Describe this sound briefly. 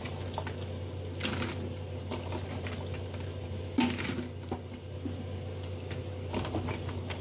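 Wet raw peanuts in their shells being handled in a bowl of water and dropped into a plastic colander, with scattered light clicks and small splashes.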